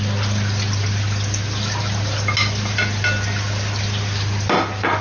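Metal spoon clinking lightly against a glass mixing bowl as cooked ground sausage is spooned in, then knocking sharply on the bowl twice near the end, over a steady low hiss.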